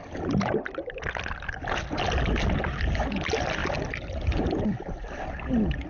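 River water heard underwater: a rushing flow with bubbles gurgling and popping around the camera housing, many short rising and falling bubble notes and scattered ticks.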